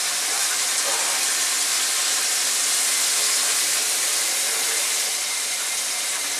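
Water running steadily from a kitchen tap into a sink during dishwashing, an even hiss.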